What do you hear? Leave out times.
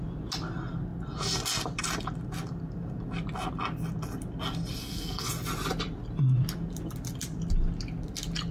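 Boiled crawfish shells being cracked and peeled by hand, with chewing: a scattered run of short sharp clicks and crackles, a few louder than the rest.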